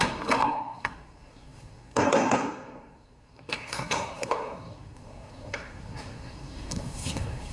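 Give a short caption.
Wooden spoon stirring soft bread dough in a metal bowl as olive oil is worked in.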